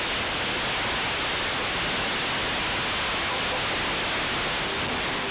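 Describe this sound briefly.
Loud, steady static-like hiss, unchanging throughout, with no distinct events in it.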